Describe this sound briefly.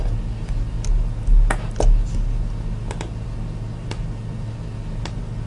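Irregular clicks of a computer mouse and keyboard at a desk, spaced unevenly.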